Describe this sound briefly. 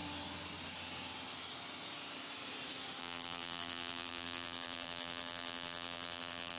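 Loud, steady high hiss of compressed air rushing out of a portable air compressor, with its John Deere 4045DF four-cylinder diesel engine running steadily underneath.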